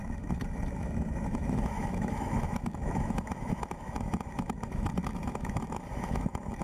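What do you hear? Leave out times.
Mountain bike riding down a rocky dirt trail, heard from an action camera on the move: wind buffets the microphone over a constant rattle and knocking from the bike, its mount and its tyres on loose stones.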